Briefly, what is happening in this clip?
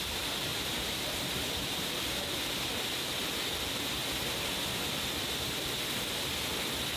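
Waterfall pouring from a rock ledge onto rocks and into a shallow pool: a steady, unbroken rush of falling water.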